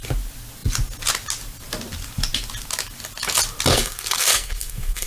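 Foil wrapper of a Topps baseball card pack being torn open and crinkled by gloved hands: a series of short crackly rips, loudest about four seconds in.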